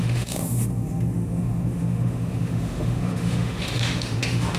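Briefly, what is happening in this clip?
Golden retriever and kitten play-fighting on a hardwood floor: scattered scuffs and clicks of paws, claws and mouthing, over a steady low hum.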